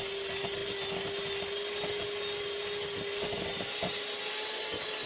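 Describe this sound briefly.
Electric hand mixer switching on and running steadily.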